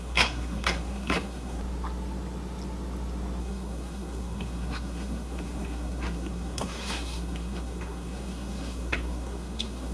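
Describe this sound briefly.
Close-miked mouth sounds of crunching and chewing slices of yellow pickled radish with curry rice.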